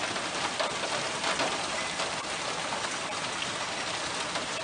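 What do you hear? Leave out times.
Hail and rain falling on a car.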